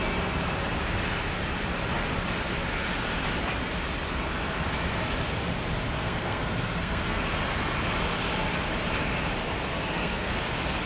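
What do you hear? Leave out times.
Boeing 787-9 with Rolls-Royce Trent 1000 turbofans taxiing at low thrust: a steady rushing engine noise with a faint high whine.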